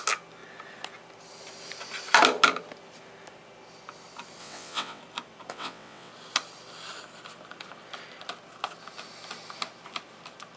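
Hand screwdriver turning an outlet's mounting screw into a plastic electrical box: irregular light clicks and ticks, with a louder burst of clicks at the start and again about two and a half seconds in.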